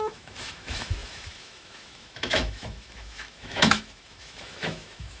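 A few scattered dull knocks and thumps, the clearest about two and a half and four seconds in, after a brief pitched call right at the start.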